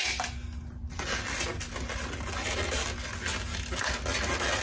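Latex modelling balloons handled and twisted in the hands. A brief squeak comes at the start, then soft rubbing and crinkling of the rubber, with one sharp click about four seconds in.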